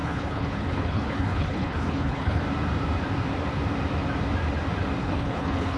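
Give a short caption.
Meitetsu 3150 series electric train running at a steady speed, heard from inside the car: an even rumble of wheels on rail with a steady hum.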